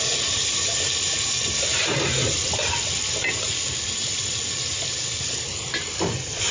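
Chicken and potato masala sizzling in an aluminium cooking pot: a steady hiss, with a few sharp clicks.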